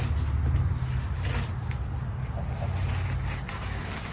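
Fillet knife sliding between the skin and flesh of a largemouth bass fillet and scraping on cardboard, faint and irregular, over a steady low rumble.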